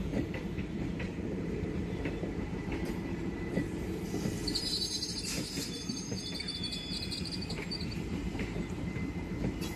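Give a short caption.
Indian Railways passenger coaches rolling past on the track: a steady wheel-on-rail rumble with irregular clicks over the rail joints.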